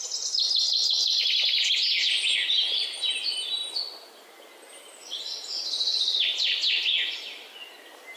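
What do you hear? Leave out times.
A flock of waxwings giving high, buzzy trilling calls together.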